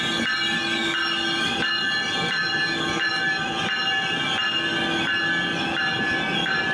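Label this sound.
train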